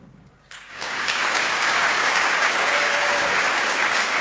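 Audience applauding, rising out of a brief hush about half a second in and holding steady.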